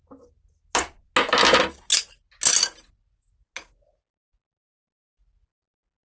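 Toasted bamboo cane being split lengthwise with a knife, with sharp cracking and clattering as the strips part and hit the wooden workbench, a string of clicks for about two seconds starting about half a second in, then one small click.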